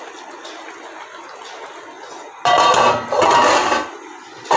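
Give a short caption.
An aluminium lid set down onto a large aluminium cooking pot.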